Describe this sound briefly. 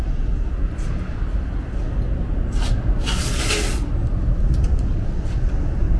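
A drill cutting out spot welds in a van's steel quarter panel, in several separate short cuts as the bit bites into the metal. The motor winds down in pitch after a couple of them. A steady low hum runs underneath.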